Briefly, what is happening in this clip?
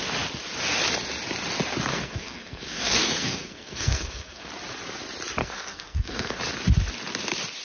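Grass and dry leaf litter rustling and crinkling in uneven bursts as yellow mushrooms are pulled up by a gloved hand, with a few soft low thumps.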